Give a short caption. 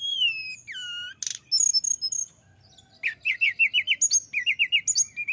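Male hill blue flycatcher singing.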